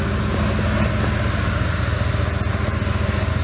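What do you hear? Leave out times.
Fresh 454 big-block V8 of a 1970 Chevrolet C10 pickup idling steadily.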